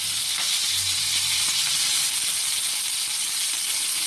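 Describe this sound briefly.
Hot oil sizzling steadily in a frying pan.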